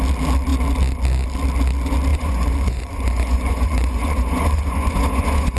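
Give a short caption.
Steady wind rumble and wet-road tyre noise picked up by a GoPro in its waterproof case, mounted on a road bike racing in the rain.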